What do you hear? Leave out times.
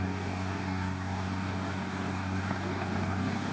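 Komatsu D53P bulldozer's diesel engine running steadily.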